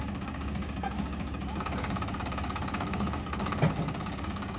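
Eicher 650 tractor's diesel engine running steadily at a low, even pulse, with a short knock about four seconds in.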